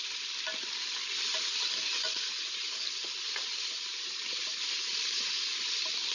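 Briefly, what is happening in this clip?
Sliced onions, ginger and garlic sizzling in hot coconut oil in an electric pressure cooker's pot: a steady frying hiss, with a few light clicks along the way.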